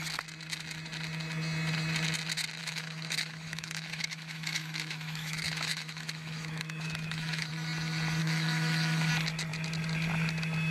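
Electric motor and air propeller of a radio-controlled airboat running at a steady pitch, with water and wind hiss. Near the end the pitch falls away sharply as the motor spins down.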